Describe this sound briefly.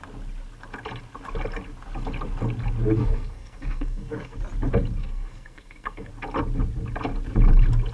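Laser dinghy under sail: water rushing and splashing along the hull, with uneven low buffeting that comes and goes and scattered short knocks from the boat and its rigging.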